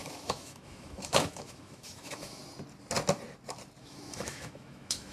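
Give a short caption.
Packing tape on a cardboard box being slit open with a Hinderer XM-18 pocketknife.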